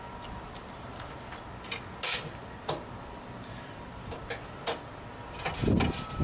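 Handling noise at a school bus's rear wheel as its mud flap is lifted and the wheel area checked: a few scattered sharp clicks and knocks, the loudest about two seconds in, then low bumping and rustling near the end.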